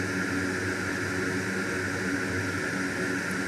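A steady whooshing air noise with a faint low hum, as from a fan running at the workbench, unchanging throughout.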